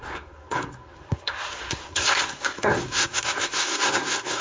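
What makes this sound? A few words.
rag wiping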